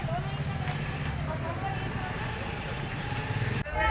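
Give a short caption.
People talking at a distance over a steady low rumble.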